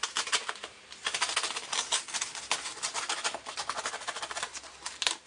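Orange snap-off utility knife slicing through packing tape and cardboard on a shipping box: a fast, irregular run of scratchy clicks and scrapes.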